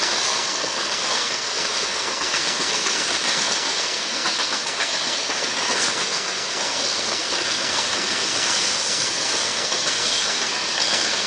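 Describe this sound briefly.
Freight train cars rolling past close by.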